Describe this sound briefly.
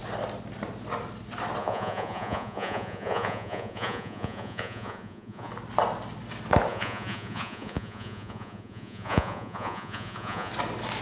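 A cardboard toilet-paper tube and a kitten's paws knocking, tapping and scuffing irregularly on a tile floor as the kitten wrestles and bats at the tube, over a steady low hum.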